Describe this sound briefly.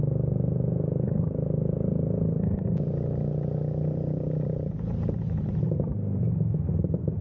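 Vespa scooter engine running steadily while riding along a road.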